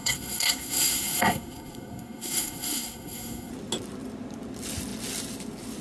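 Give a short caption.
Kitchen handling sounds around a ceramic mixing bowl.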